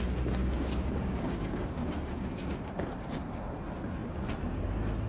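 Footsteps on a pavement, irregular taps and scuffs a few times a second, over a steady low hum.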